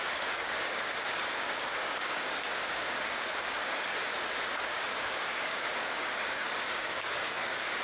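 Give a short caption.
Heavy rain falling steadily on leafy trees, an even hiss that holds at one level throughout.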